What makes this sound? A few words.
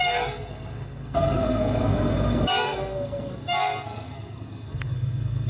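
train horn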